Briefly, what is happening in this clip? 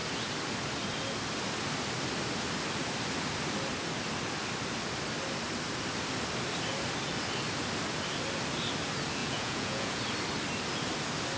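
Steady rushing hiss of water in a forest.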